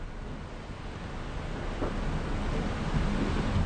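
A loud, steady rushing noise with a low rumble and no voice, swelling gradually through the pause.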